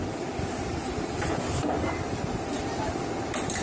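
The front cover of an Inverex Axpert 5kW VP solar inverter being lifted off and handled: a few short knocks and clacks, the loudest about two seconds in and a quick cluster near the end.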